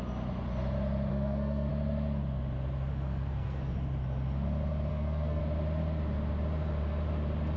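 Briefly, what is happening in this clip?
Diesel engine of a Volvo A30C articulated dump truck running under way.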